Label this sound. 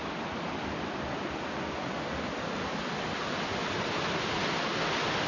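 rushing water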